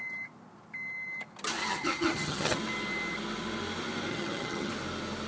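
A car's warning chime beeps about once a second, then the 1999 Acura Integra's B18B1 four-cylinder engine cranks and starts about two seconds in. It settles into a steady fast idle of about 1500 rpm from a cold start.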